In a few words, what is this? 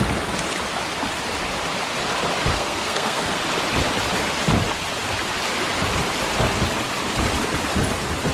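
rushing water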